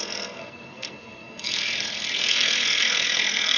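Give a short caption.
Carbide turning tool cutting a palo santo pen blank spinning on a wood lathe.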